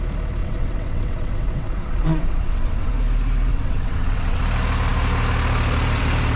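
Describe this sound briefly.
The Mercedes-Benz diesel engine of a 2007 Sterling quad-axle dump truck idling steadily, heard first from inside the cab.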